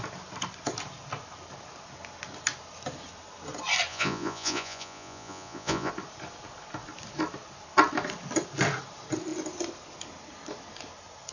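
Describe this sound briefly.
Plastic K'nex rods and connectors being fitted together by hand: quiet, irregular sharp clicks and snaps with brief rustling of the pieces.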